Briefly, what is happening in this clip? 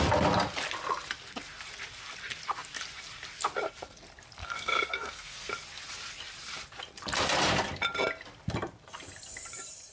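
Dishes being washed by hand in a sink: plates and cutlery clinking and clattering with water splashing.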